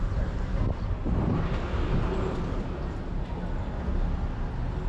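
City street traffic: vehicles running past, with a sharp knock about a second in and a swell of noise soon after as one goes by, over a steady low rumble.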